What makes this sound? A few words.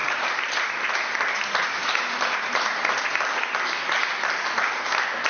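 applause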